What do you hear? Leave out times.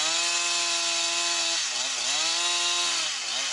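Husqvarna two-stroke chainsaw ripping lengthwise through a large log under heavy load.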